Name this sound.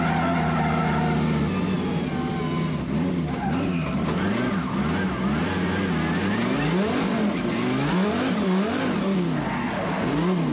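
drift car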